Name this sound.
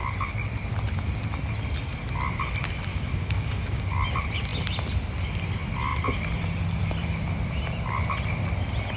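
frog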